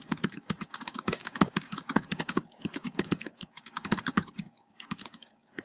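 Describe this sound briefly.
Typing on a computer keyboard: fast runs of key clicks.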